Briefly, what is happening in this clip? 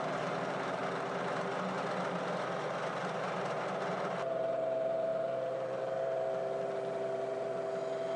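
Indexable face mill on a milling machine cutting through A2 tool-steel TIG weld buildup on a hardened steel rack.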